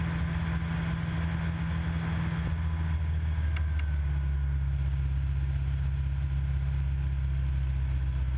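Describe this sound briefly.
Viper SD4 light aircraft's piston engine droning steadily, heard inside the cockpit.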